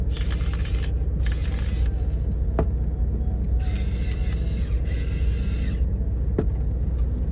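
Push-button electric salt and pepper grinder running in four short bursts, in two pairs, grinding seasoning; two sharp clicks fall between the bursts.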